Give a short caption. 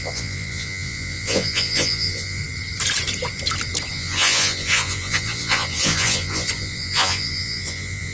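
Water sloshing and splashing in scattered short strokes as a hand net is worked through the water for fish.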